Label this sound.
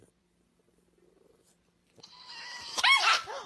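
cat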